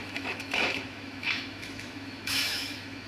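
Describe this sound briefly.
Scattered sharp clicks and handling noise as fingers unplug wire and ribbon-cable connectors from a projector's main circuit board.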